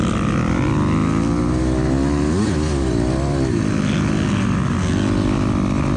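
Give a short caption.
Honda CRF250R four-stroke motocross bike engine being ridden hard. Its pitch climbs and drops over and over as the throttle is opened and shut.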